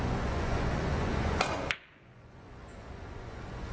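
Three-cushion billiard shot: two sharp clicks about a third of a second apart, the cue tip striking the cue ball and then that ball hitting the object ball. The clicks come over a steady hiss that cuts off suddenly right after them.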